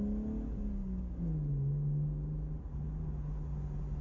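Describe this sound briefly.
The 2014 Camaro RS's 3.6-litre LFX V6 heard from inside the cabin.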